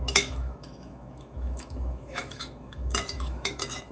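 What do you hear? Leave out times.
Metal spoon and fork clinking and scraping against glass plates in scattered sharp clinks, with chewing underneath.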